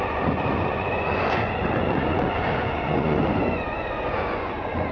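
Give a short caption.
Suzuki V-Strom 1000's V-twin engine running under throttle as the motorcycle climbs a dirt hill.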